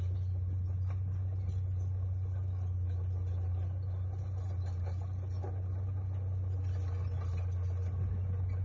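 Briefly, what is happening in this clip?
Diesel engine of heavy earthmoving machinery running steadily, a loud, even low hum with no change in speed.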